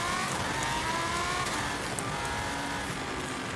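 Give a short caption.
Victrip Janus e-bike's electric motor whining under pedal assist, its pitch rising and falling again and again as the bike speeds up and eases off, with a low wind rumble on the microphone.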